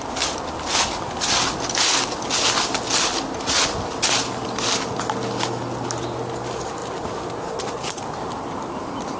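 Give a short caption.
Footsteps on a dirt path strewn with dry fallen leaves.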